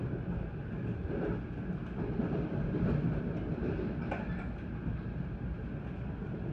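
NJ Transit commuter train in motion, heard from inside a passenger car: a steady low rumble of wheels on rail with a few light clicks.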